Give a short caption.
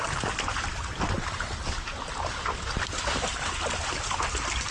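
Dogs splashing and lapping at water, with irregular sloshing and trickling.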